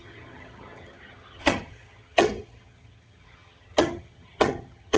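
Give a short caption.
Staple gun firing staples through a plastic tarp curtain into a wooden barn header.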